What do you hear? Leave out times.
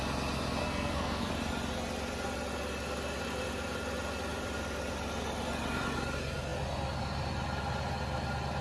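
A 1987 Chevrolet Corvette's 5.7-litre Tuned Port Injection V8 idling steadily, heard close up from the open engine bay.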